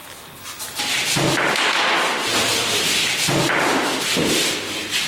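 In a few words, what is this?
food preparation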